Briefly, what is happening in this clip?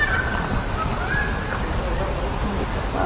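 A bird calling faintly.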